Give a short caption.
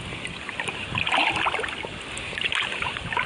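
Kayak paddle strokes in calm water.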